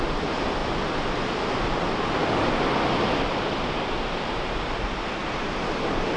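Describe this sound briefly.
Ocean surf breaking on a beach.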